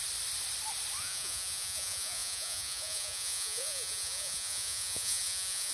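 Tomatoes and sweet peppers sizzling on a fire-heated flat stone: a steady high hiss, with faint voices in the background.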